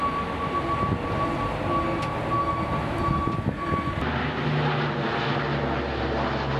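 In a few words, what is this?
helicopter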